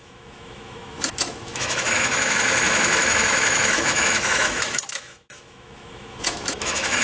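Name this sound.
sewing machine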